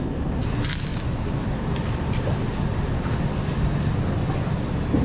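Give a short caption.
Steady hum of machinery in a meat-cutting room.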